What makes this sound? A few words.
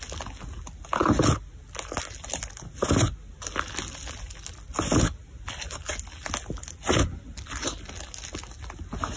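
slime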